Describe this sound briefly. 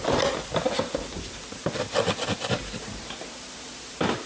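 Foil Panini Prizm baseball card packs being torn open and crinkled by hand, in irregular crackly bursts.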